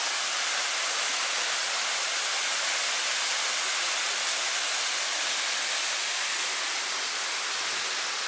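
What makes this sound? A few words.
waterfall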